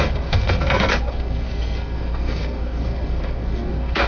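Plastic duplex unit of a Dell 5330dn laser printer being slid out of its slot: a few short scraping and clicking sounds in the first second, then only a low steady hum.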